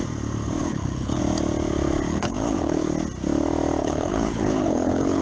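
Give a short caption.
Dirt bike engine under way on a trail.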